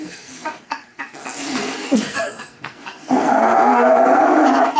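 A man blowing his nose hard into a tissue: one loud honk lasting about a second and a half, starting about three seconds in, after softer breathy sounds.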